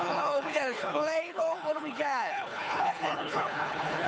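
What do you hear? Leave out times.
Many voices from the arena crowd and matside calling out over one another during a youth wrestling bout, loud and continuous.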